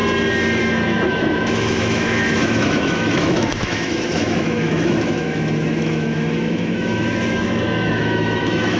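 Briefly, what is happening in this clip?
Skid steer's engine and a Baumalight MS560 fixed-tooth brush mulcher running while mulching brush.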